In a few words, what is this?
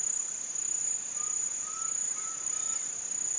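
insect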